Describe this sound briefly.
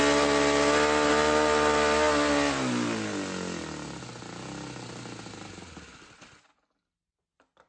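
Saito 100 single-cylinder four-stroke glow engine turning a propeller.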